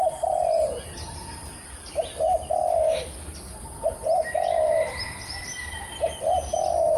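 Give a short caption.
Spotted dove cooing.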